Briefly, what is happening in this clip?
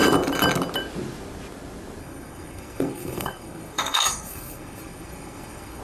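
Glassware clinking in a kitchen: a jar or bowl knocked and set down with a short ringing, a soft knock.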